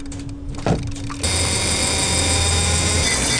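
A short splash about half a second in as a live pilchard bait is thrown into the sea. Then, abruptly, a steady mechanical whir with a thin high whine takes over, over rushing water alongside the boat.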